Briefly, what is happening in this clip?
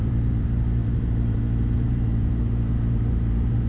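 Can-Am Spyder F3's Rotax 1330 inline three-cylinder engine running at low road speed, heard from the handlebar.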